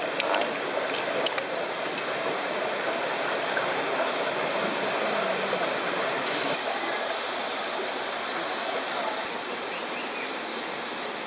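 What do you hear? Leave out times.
Steady rush of flowing water, an even noise without pauses.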